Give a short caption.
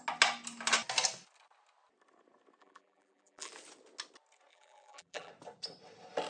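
Hands working the metal parts of a new King Canada wood lathe: irregular clicks, clunks and scraping from its levers, knobs and faceplate, coming in short clusters with brief pauses between them. The motor is not running.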